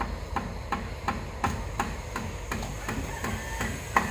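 Hammering at a steady rhythm, about three blows a second, with one louder blow near the end.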